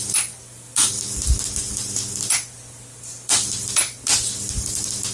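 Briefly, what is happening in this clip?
High-voltage arc from a single-MOSFET flyback driver, drawn onto an aluminium heatsink, crackling over a low steady hum.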